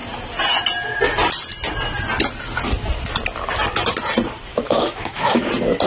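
Metal spoon stirring in a stainless steel pot of soup, with irregular clinks and knocks against the pot's side.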